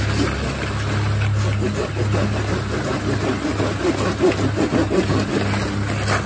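Cacao leaves and branches rustling and crackling as the tree is pruned by hand, the rustling busiest about four to five seconds in. Under it runs a steady low engine-like hum.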